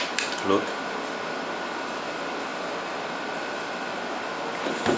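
Sharp plastic knocks and clicks as the opened Turnigy 9X transmitter's plastic case is handled: the loudest comes just after the start, with lighter ones around half a second in and again shortly before the end. In between there is a steady low hiss of room noise.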